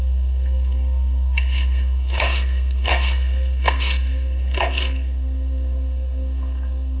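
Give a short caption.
Small knife chopping a pineapple ring on a wooden cutting board.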